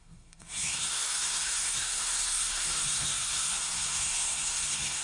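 Cordless drill spinning a wire cup brush against the steel head of an old hatchet, scouring off rust and smoothing the metal. The drill starts a little under a second in with a short rising whine and then runs steadily.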